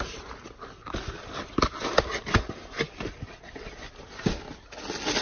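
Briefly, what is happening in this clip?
Cardboard shipping box being handled and opened, with plastic bubble wrap rustling and crinkling.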